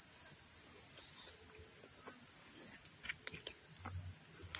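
Steady high-pitched chorus of insects such as crickets, with a few faint clicks from handling the fish and line in the second half.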